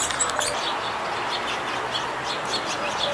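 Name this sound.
birds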